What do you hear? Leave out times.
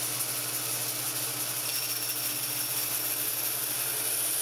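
Old Jet bandsaw running steadily while resawing a wooden board along its length, the motor's steady hum under the hiss of the rusty blade cutting through the wood.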